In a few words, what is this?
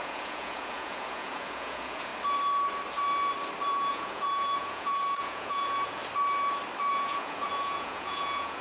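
reversing alarm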